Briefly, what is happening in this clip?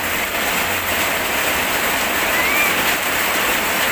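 Heavy rain falling steadily, a dense unbroken rush of water.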